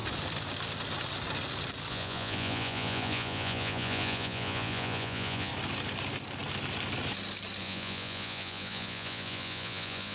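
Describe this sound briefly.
Water jetting from a tanker truck's hose and splashing steadily into a pool of water, over the low steady hum of the truck's engine. The sound shifts abruptly several times.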